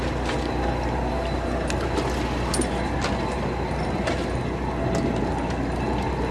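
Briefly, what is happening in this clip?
Fishing boat's engine running steadily, a low drone with a constant hum, with scattered faint clicks and knocks over it.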